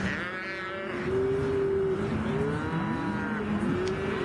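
Cattle bawling, several calls overlapping one after another without a break, as calves are roped and dragged to the branding crew.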